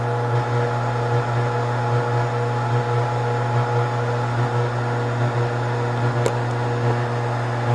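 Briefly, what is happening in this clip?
Scotle IR360 BGA rework station running a reflow profile in its preheat stage: the hot-air blower and cooling fans give a steady whir over a low hum.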